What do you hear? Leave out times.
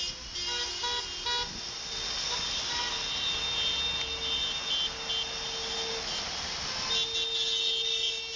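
Cars driving past on a wet road.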